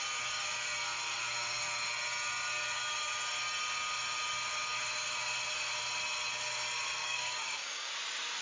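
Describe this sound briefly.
Handheld power saw running steadily as it cuts dry into the edge of a granite countertop slab, a loud high whine.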